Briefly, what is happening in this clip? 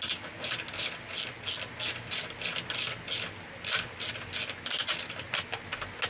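Small ratcheting bit driver clicking as it turns the mounting bolts of a bicycle's hydraulic disc brake caliper.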